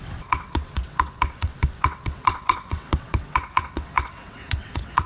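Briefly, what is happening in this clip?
A cleaver mincing raw beef on a thick round wooden chopping board.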